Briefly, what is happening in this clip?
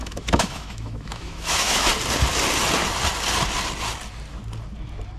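Sounds of a fishing kayak on the water.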